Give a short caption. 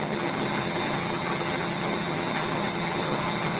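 Metal lathe running steadily, its chuck spinning a bolt while the cutting tool machines off the bolt head, a continuous even machine noise with a few steady tones.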